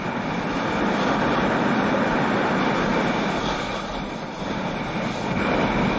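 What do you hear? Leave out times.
Wind rushing over an action camera's microphone and the scrape of edges on packed, groomed snow during a fast run down a slope.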